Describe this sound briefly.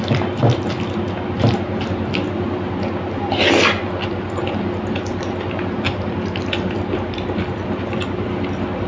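Close-up eating sounds: fingers squishing dal-soaked rice against a plate, with scattered wet clicks of chewing and lip smacking.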